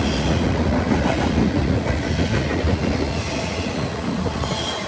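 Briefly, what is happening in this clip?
Double-stack container train's well cars rolling past close by: a steady rumble of steel wheels on rail with regular clatter and a thin high wheel squeal.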